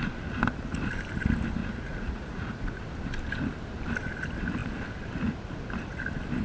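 Paddle strokes and water splashing against an ISLE Explorer inflatable stand-up paddle board, coming in uneven surges with a few small clicks.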